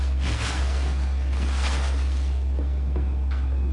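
Thin plastic sheet rustling and crinkling as it is spread over rounds of bread dough, in two soft swishes about half a second and two seconds in. A steady low hum runs underneath.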